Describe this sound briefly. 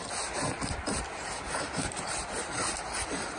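Knife blade shaving thin curls down a split wooden stick to make a feather stick: faint, repeated scraping strokes at an uneven pace.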